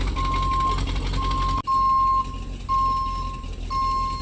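Dump truck's reversing alarm beeping as the truck backs up: a single-pitched beep about once a second over the running engine. The engine sound falls away about two seconds in, leaving the beeps clearer.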